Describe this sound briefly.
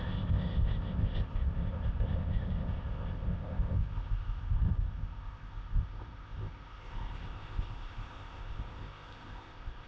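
Wind buffeting the microphone over water washing around a moored boat.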